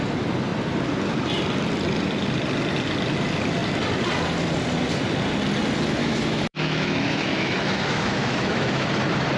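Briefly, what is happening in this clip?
Steady road traffic, with the engines of motorcycles and small vehicles under road and wind noise, broken by two very brief dropouts.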